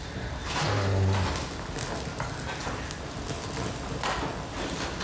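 Paper and small twigs burning in a metal fire pit, giving scattered sharp crackles and snaps as the freshly lit kindling catches, with twigs being shifted in the pit by a gloved hand.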